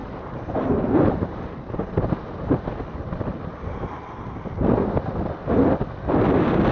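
Wind buffeting the microphone of a camera riding on a moving recumbent bike: a low rumble that swells and fades in gusts, strongest over the last second or so.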